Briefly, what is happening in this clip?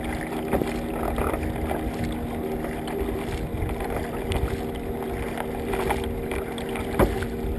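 Water rushing and splashing against the bow of a racing kayak under way, heard up close at the hull, with a steady low hum underneath and an occasional knock.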